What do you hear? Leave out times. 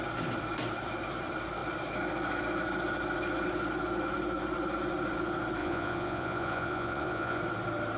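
Steady mechanical hum with two held tones.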